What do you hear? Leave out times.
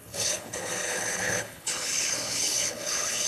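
Metal bench plane shaving a bass guitar fretboard in long strokes with brief breaks between them, planing a compound radius into the fretboard's surface.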